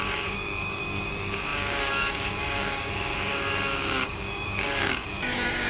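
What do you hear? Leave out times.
Handheld rotary tool with a small sanding drum running against the curb-rashed lip of a wheel rim: a steady high motor whine with a gritty sanding rasp. The pitch sags and shifts as the drum is pressed into the rim, and the sound dips briefly a few times as it is lifted off.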